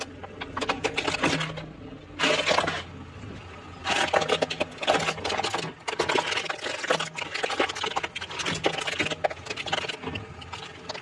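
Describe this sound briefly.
A car tyre crushing things on asphalt.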